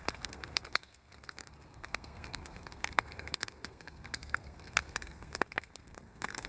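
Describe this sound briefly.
Bonfire of dead branches and brush burning, crackling with many irregular sharp pops and snaps.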